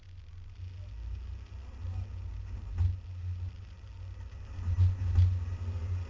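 Off-road vehicle crawling slowly over rock ledges: a low, uneven rumble with knocks and rattles as the body jolts over the rocks, once about two and a half seconds in and more loudly around four and a half seconds in.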